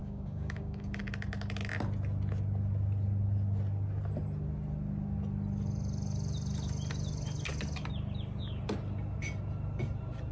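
Light clicks and taps of plastic parts being handled on a car's cowl panel as washer tubing and stick-on clips are placed, including a quick run of ticks early on and a few sharp single clicks, over a steady low background hum.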